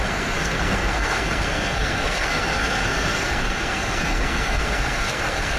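Steady rushing of river current and whitewater around the raft, an even hiss with no paddle strokes.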